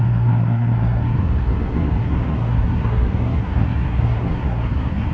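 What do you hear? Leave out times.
Steady road traffic noise from a busy parkway.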